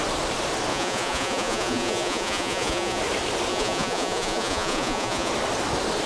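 Steady rush of running water flowing into the fish vats of a recirculating aquaculture system.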